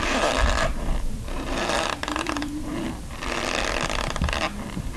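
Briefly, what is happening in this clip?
Cornstarch being chewed.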